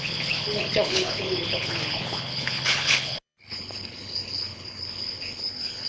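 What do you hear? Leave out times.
Insects trilling steadily at a high pitch, with a few scattered sharp clicks.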